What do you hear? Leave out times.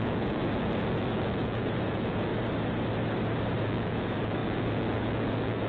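Loud, steady rush of wind over an onboard camera's microphone on a FunCub radio-controlled model plane in flight, mixed with the hum of its electric motor and propeller.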